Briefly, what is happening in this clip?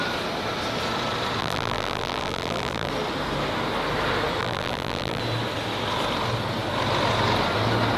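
A motor vehicle engine running with a steady low rumble.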